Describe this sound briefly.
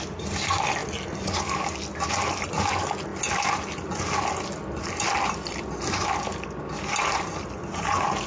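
Hand squeezing and kneading a wet mixture of chopped onion and gram flour (besan) batter in a steel bowl.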